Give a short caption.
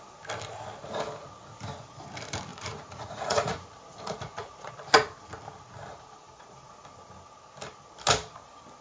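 Plastic K'nex pieces of a built toy car clicking and rattling as it is handled and moved about on a wooden tabletop. The sound comes in irregular bursts, with a few sharp single clicks.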